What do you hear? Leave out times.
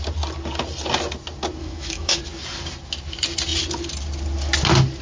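Wooden parts and hand tools being handled on a workbench: scattered clicks and knocks.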